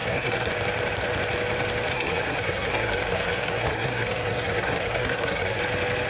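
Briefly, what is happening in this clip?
Buell 1125R motorcycle's V-twin engine idling steadily at a standstill.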